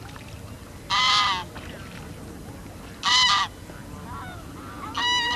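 Three short, pitched calls from waterfowl, each about half a second long and about two seconds apart.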